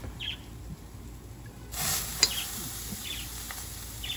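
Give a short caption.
Pork belly sizzling on a barbecue grill, a steady hiss, with a few sharp clicks of metal tongs on the grate.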